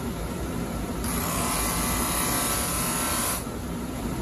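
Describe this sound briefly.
Motor-driven polishing buff running, with the steel of a single-bevel usuba knife pressed against it in strokes.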